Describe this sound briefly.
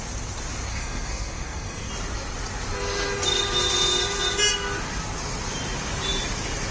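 Vehicle horns honking over steady street traffic noise.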